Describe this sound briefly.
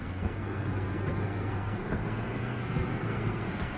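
Steady car cabin noise while driving on a snow-covered highway: engine and road noise with a continuous low hum.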